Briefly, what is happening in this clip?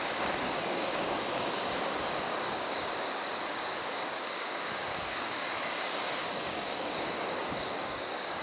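Sea surf: small waves breaking and washing up the shore in a continuous rushing wash that swells and eases.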